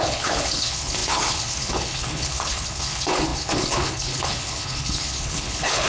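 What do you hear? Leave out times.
Sliced onions sizzling in hot oil in a pan, with a spoon scraping and clinking against the pan as they are stirred.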